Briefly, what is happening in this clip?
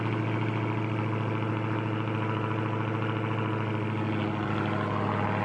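Vehicle engine idling steadily on a cold start.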